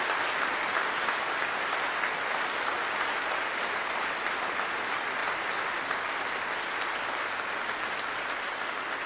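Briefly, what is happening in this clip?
Large audience applauding: dense, steady clapping that fades a little.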